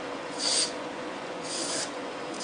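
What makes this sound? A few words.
servo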